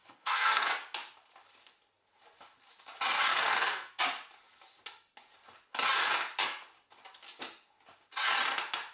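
Wide packing tape being pulled off its roll in about four long pulls of roughly a second each, with shorter ones between, as it is wound tightly around two plastic bottles.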